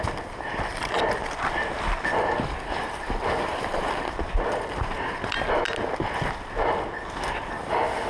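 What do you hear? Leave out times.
Footsteps through dry leaf litter and branches brushing against clothing as someone pushes through dense scrub.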